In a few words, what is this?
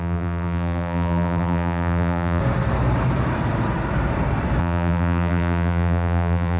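tractor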